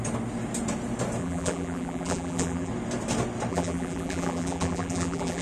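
White-Westinghouse WMW30VS microwave oven running: a steady electrical hum with fan noise and scattered clicks.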